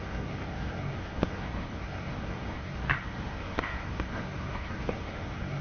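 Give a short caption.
Steady hiss with a low electrical hum from an old film soundtrack, broken by scattered faint clicks and ticks.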